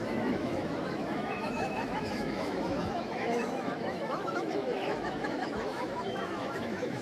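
Crowd chatter: many overlapping voices talking at once, steady, with no single clear speaker.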